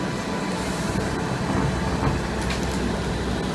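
Steady low background hum and rumble, with no clear single event.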